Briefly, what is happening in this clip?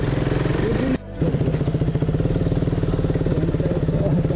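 Motorcycle engine running steadily while riding.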